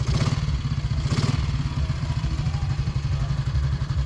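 Classic motorcycle engine running at a steady idle, a fast low thudding beat. Three short, hissy rasps come in the first second and a half.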